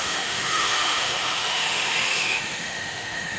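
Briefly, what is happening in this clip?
Bandsaw running and cutting a curve through a wooden board: a steady high-pitched whine over the hiss of the blade in the wood, with brief dips in level now and then.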